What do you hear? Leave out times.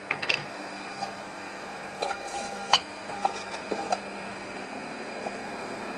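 A metal lathe runs while a grooving tool cuts through thin sheet steel, with small clicks of chips and metal.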